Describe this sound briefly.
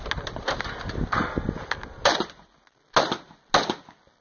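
AKS-74 rifle firing single semi-automatic shots.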